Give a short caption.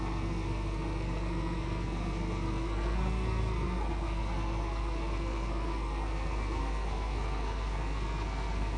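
Dump truck engine idling steadily.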